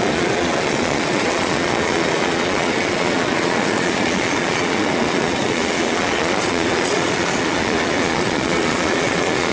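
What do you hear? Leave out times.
Freight train of grain hopper wagons rolling past, with a steady noise of wheels on the rails.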